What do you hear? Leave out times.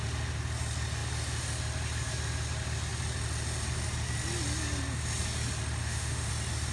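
Heavy diesel engine idling steadily with a low, even rumble.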